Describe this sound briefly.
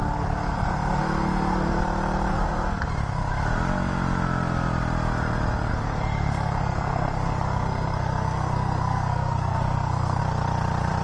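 Small air-cooled single-cylinder motorbike engine running under way, its pitch rising and falling with the throttle.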